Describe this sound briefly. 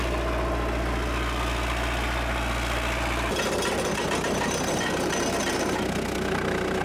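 Engine of an old tracked vehicle running.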